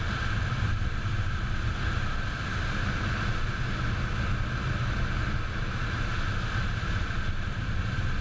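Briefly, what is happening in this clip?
Wind and road noise on the onboard camera of a solar race car driving at speed: a steady rush with a deep rumble underneath.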